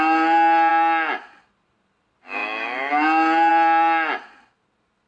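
A cow mooing: two long moos of about two seconds each, about three seconds apart, each the same call repeated, with the pitch dipping at the start and falling away at the end. A third moo begins right at the end.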